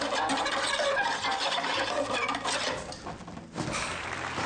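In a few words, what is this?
violin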